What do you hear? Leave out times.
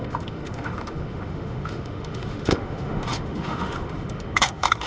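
Water running from a tap into a kettle.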